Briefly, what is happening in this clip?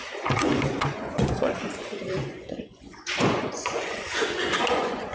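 Lectern microphone being handled.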